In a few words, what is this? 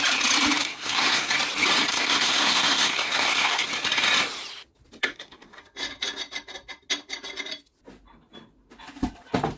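power tool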